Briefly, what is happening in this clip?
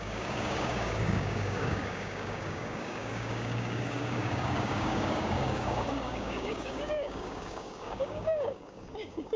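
Mercedes-Benz Sprinter van driving slowly over grass.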